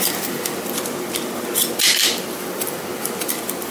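A few small, sharp clicks as a memory card is pulled from the microcontroller board's card slot. The loudest come about two seconds in.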